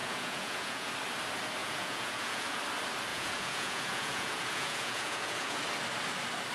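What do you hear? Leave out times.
Steady, even hiss of room background noise, with no distinct knocks or clicks.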